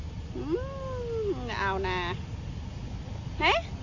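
Siberian husky vocalizing. One long whining call rises and then falls about half a second in, followed by a shorter wavering call and a brief rising call near the end. A steady low hum from the car's idling engine runs underneath.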